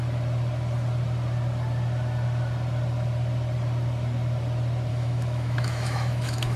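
A steady low machine hum, with a few faint light taps about five and a half seconds in.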